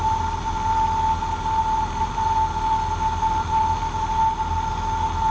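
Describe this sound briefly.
Cessna 150J's four-cylinder Continental O-200 engine and propeller running steadily in flight, heard inside the cabin: a low rumble with a steady high whine over it.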